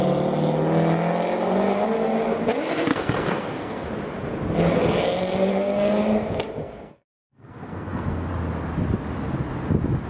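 C5 Corvette's V8 accelerating hard away, its pitch climbing through one gear, breaking for the shift, then climbing again. After a sudden cut, a Ferrari 488's twin-turbo V8 runs low and steady as the car rolls past at low speed.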